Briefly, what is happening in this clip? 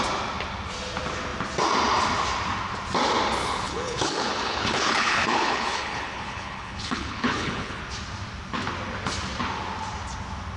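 Tennis rally in an indoor hall.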